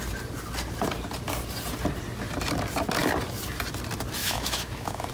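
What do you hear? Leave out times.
Paper and cardboard packaging being handled on a craft table: scattered rustling, crinkling and light taps.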